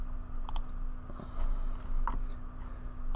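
A few separate computer mouse clicks: one about half a second in, one a little past the middle and a quick pair near the end, over a faint steady electrical hum.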